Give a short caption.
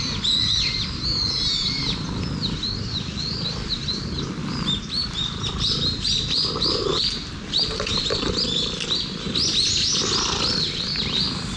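Small birds chirping and twittering.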